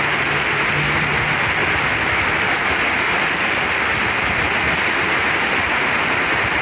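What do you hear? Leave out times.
Heavy downpour falling steadily, an even, dense hiss of rain.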